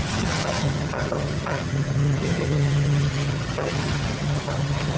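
Irregular light clicks and clatters, about eight across a few seconds, over a steady low hum.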